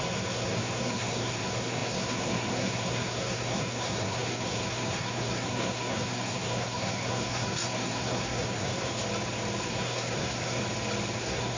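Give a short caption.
A steady mechanical hum, unchanging in level.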